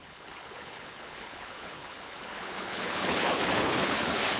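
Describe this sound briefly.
Ocean surf: waves breaking and washing in.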